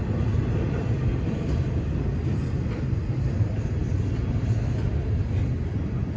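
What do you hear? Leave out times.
Double-stack intermodal container well cars of a freight train rolling steadily past: a continuous low rumble of steel wheels on rail.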